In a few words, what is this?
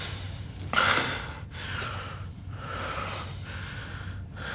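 breathing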